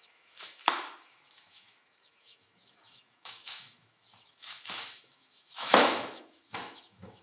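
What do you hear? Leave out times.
Large knife cutting and chopping through a crisp head of white cabbage on a wooden board: irregular crunching cuts, a few sharp and loud.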